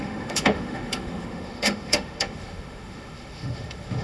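Sharp metallic clicks at irregular times from a large C-clamp being tightened, pressing a brass bushing into a trailer leaf spring's eye through a socket, over a steady low rumble.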